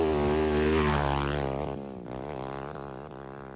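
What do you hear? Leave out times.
Dirt bike engine riding in close over gravel.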